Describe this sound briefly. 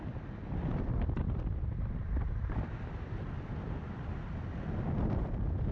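Wind buffeting the microphone of a camera mounted on the outside of a moving car. Under it runs the car's road noise.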